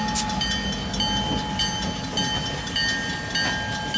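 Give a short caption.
A flat-sounding Griswold mechanical crossing bell rings in a quick even beat while CN diesel locomotives, a GP9RM and a GP38-2, approach and rumble across the crossing.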